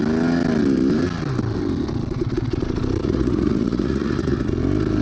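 Dirt bike engine revving up and down under throttle on a rocky climb. Its pitch dips and rises again about a second in and once more near the end.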